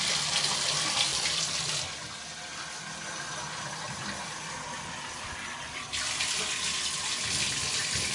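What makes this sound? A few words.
running water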